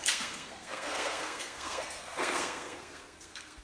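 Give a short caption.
Boots wading through shallow standing water in a flooded mine tunnel.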